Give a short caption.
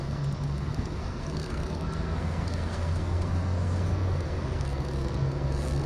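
Road traffic noise.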